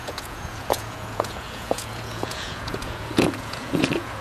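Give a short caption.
Footsteps on brick paving.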